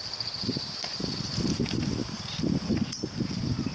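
Irregular low scuffs and knocks on asphalt, with two sharp clicks about one and three seconds in, over a steady high insect-like trill.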